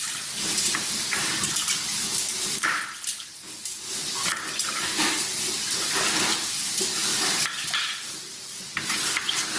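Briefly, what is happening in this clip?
Kitchen knife slicing garlic cloves on a bamboo cutting board, with occasional sharp taps of the blade against the wood, under a loud steady rushing noise.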